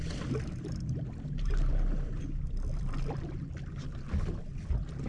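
Wind buffeting the microphone and water against the hull of a bass boat, with a steady low hum underneath. Gusts of rumble come early on and again about one and a half seconds in.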